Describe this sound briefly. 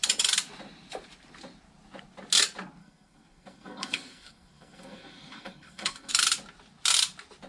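Hand ratchet wrench clicking in short, irregular runs as bolts are done up.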